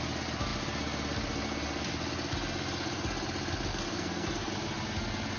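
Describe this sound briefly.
Walk-behind tractor's single-cylinder engine running steadily, with an even low-pitched pulse.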